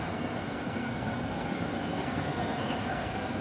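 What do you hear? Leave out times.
Double-stack container well cars of a freight train rolling past: a steady rumble and clatter of steel wheels on the rails, with thin high wheel squeals that waver in pitch.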